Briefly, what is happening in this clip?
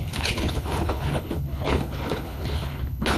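Rustling, scraping and crinkling of a cardboard kit box and its plastic-wrapped contents being handled and opened.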